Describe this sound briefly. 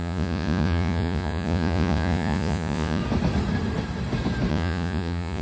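Freight train of tank cars rolling past close by: a steady rumble of the cars, with their wheels clacking on the rails.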